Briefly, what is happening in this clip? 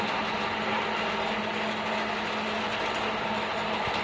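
PC strand pusher machine running steadily, its electric motor driving the rollers that feed steel prestressing strand into a girder duct.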